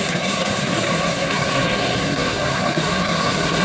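Suzuki LT50 children's quad bike's 49 cc two-stroke engine running at a steady low speed, growing slightly louder.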